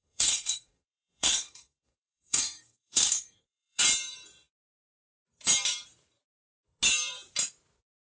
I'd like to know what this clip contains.
The sound of swords clashing
Action, Air, Battle, Sword, Weapon